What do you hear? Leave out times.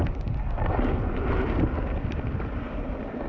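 Wind rumbling on an action camera's microphone during a fast downhill mountain-bike descent, with tyres rolling over a wet dirt trail and scattered knocks and rattles from the bike.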